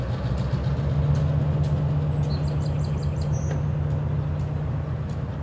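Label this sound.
diesel locomotive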